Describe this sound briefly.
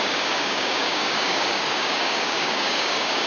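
Loud, steady rush of churning water from the S.S. Badger's propeller wash as the carferry pulls away from the dock.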